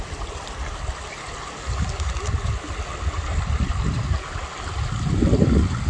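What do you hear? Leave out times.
Shallow creek water running and babbling over stones and pebbles, a steady rushing sound, with uneven low rumbling that comes and goes underneath it.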